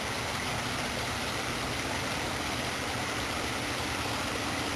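Small rocky stream running over stones, a steady rushing of water, with a faint low hum underneath.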